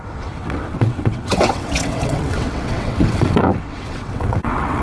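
An angler handling fishing tackle at the water's edge: rustling with several sharp knocks and clicks, the loudest about three and a half seconds in. Near the end the background changes abruptly to a steady hiss.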